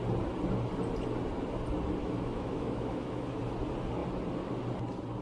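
Electric fan running with a steady low hum.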